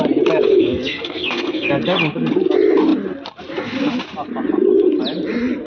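Domestic pigeons cooing: a run of low, rolling coos, one every second or two, with some short high chirps over them in the first few seconds.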